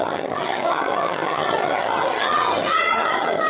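Overlapping chatter and calls from several voices at a youth football pitch, some of them high-pitched shouts, growing more prominent in the last second or so.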